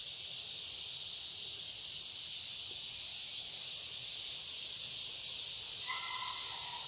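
Steady, high-pitched chorus of insects: a continuous even hiss with no breaks.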